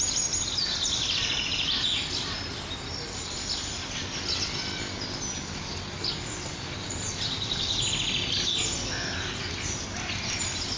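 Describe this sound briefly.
Small songbirds chirping and trilling over a steady outdoor background hiss.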